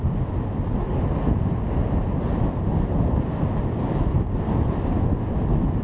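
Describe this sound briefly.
Wind buffeting the microphone of a rider's GoPro Hero 3 while the horse carrying it gallops, a loud, steady low rumble.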